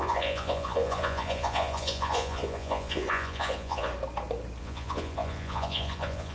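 ISO 68 hydraulic oil pouring in a steady stream from a five-gallon bucket into an Axelson lathe's gear case, splashing with an irregular patter. This is the initial oil charge of the freshly cleaned gearbox.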